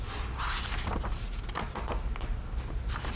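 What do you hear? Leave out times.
Pages of a thick hardbound book being turned one after another, paper rustling and flapping at irregular intervals, over a steady low hum.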